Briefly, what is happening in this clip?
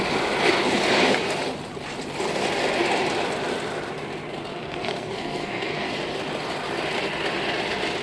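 Nearly three thousand 8 mm steel ball bearings rolling and clicking against one another as their tray is tilted and shaken by hand.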